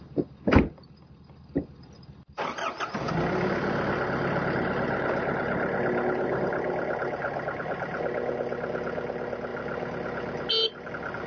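After a few light knocks, a Yanmar compact tractor's diesel engine starts up about two and a half seconds in and runs steadily. Near the end a short horn honk sounds, the signal to begin the tow.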